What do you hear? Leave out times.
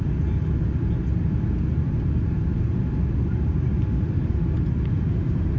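Steady low rumble of engine and airflow noise heard inside the cabin of a Boeing 787-9 climbing after takeoff.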